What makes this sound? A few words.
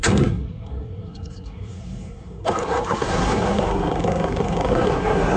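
pickup truck engine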